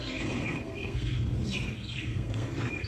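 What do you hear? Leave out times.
Birds chirping: several short calls that slide down in pitch, over a steady low rumble.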